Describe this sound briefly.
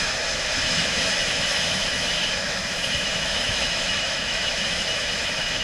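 Steady rush of wind from the airflow over a paraglider pilot's camera in flight, with a few faint clicks.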